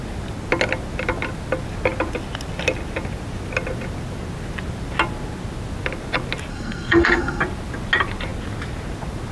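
Irregular small metallic clicks and clinks of hydraulic hose fittings being handled and threaded onto a backhoe's control valve, with the loudest cluster about six and a half seconds in.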